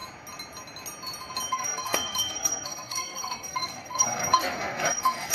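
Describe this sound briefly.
Livestock bells on a flock of sheep jingling and clanking, several bells at a few steady pitches ringing irregularly throughout.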